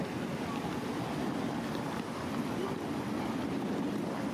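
Steady low rumble of a Siemens S70 streetcar moving away down the street, blended with city street noise.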